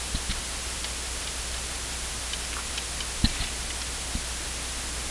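A few faint taps and clicks of a stylus writing on a pen tablet, over a steady low hiss and hum of the recording.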